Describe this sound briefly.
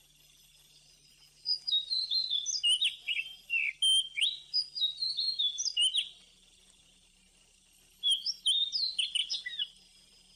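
Oriental magpie-robin (kacer) singing.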